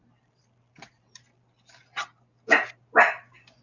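A dog barking: a few short barks, then two louder ones near the end, irritated by a recurring beeping noise in the house.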